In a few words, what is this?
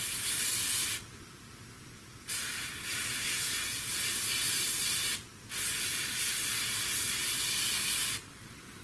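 airbrush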